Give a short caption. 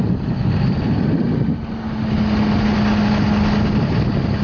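Diesel engine of a Ford F750 digger derrick truck running steadily.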